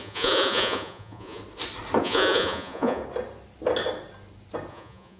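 Kitchen knife cutting a raw potato into pieces on a china plate: about six separate strokes, each a sharp clink of the blade meeting the plate with a short scrape after it.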